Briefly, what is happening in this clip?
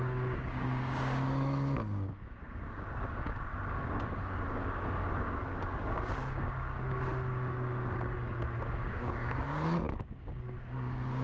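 Audi TT 8S 2.0 TFSI turbocharged four-cylinder on its stock exhaust, accelerating hard from low revs with the pitch rising steeply.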